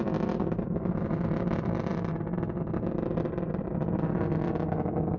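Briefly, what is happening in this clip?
Distant Atlas V rocket's RD-180 first-stage engine heard from miles away during ascent: a loud, steady rumble weighted toward the low end.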